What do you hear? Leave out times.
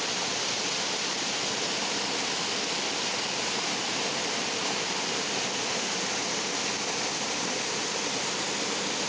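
Waterfall.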